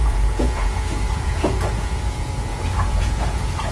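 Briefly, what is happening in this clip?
Water sloshing and splashing in a stainless steel sink as a long-haired cat standing in it is rinsed by hand, in short irregular splashes over a steady low hum.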